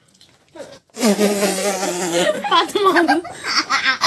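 A young girl's loud, drawn-out laughter. It starts about a second in after a brief pause, holds one long note, then wavers and breaks up.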